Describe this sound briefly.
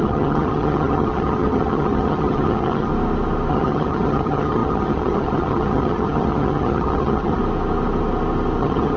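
A delivery van's engine idling steadily, heard from inside its cab, with an even, unchanging hum.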